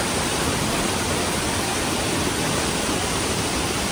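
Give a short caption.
Fast-flowing mountain river rushing, a steady loud wash of water.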